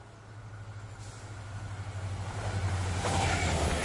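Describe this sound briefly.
Indian Railways diesel locomotive horn: a short toot.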